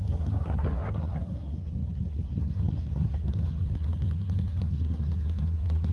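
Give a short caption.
2017 Harley-Davidson XL1200C Sportster 1200 Custom's air-cooled 1200 cc Evolution V-twin idling steadily.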